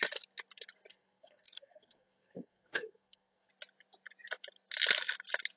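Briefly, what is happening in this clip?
Yu-Gi-Oh! foil booster pack being handled and torn open: scattered clicks and rustles of packaging.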